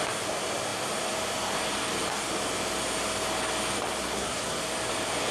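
Vacuum cleaner running steadily, its floor nozzle drawn over a shaggy chenille bath mat: an even rushing noise with a faint steady whine and a few light clicks about every two seconds.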